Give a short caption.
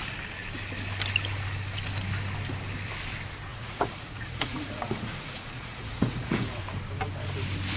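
Insects chirring steadily on one high pitch over a low steady hum.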